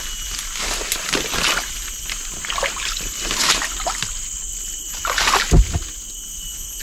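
Footsteps pushing through ferns and undergrowth on the forest floor: irregular swishing and rustling of leaves and stems, with one heavier thud late on.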